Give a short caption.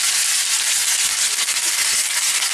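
Chicken pieces sizzling as they shallow-fry in a little hot oil in a frying pan. The sizzle starts suddenly as the first piece goes in and carries on as a steady hiss while more pieces are added.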